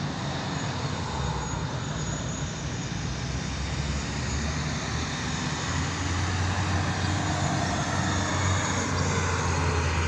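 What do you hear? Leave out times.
Street traffic noise.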